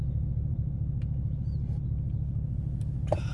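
Steady low rumble of a pickup truck heard from inside its cab, with a short breath-like hiss near the end.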